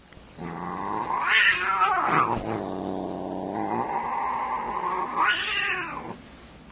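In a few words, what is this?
cat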